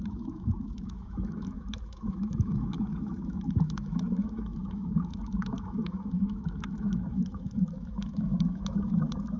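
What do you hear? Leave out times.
Water heard through a camera held underwater while snorkeling: a muffled, swelling sloshing and gurgling, with scattered faint clicks.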